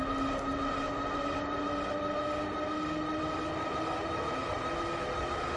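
A steady, loud droning hum made of several held tones over a low rumble, the lower tone slowly rising in pitch.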